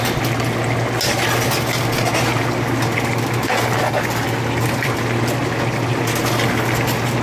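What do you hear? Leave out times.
A thick stew of chicken and cow feet being stirred in a pot to mix in and melt peanut butter, the wet food sloshing, with a few sharp knocks of the utensil against the pot. A steady low hum runs underneath.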